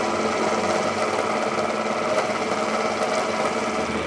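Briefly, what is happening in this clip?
Milling machine end mill cutting into a metal block: a steady machining noise with several steady whining tones.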